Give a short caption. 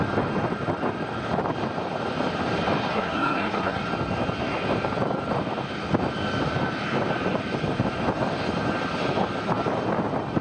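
Jet aircraft engines running steadily: a constant whine of two close tones over an even rush of engine noise, holding the same level throughout.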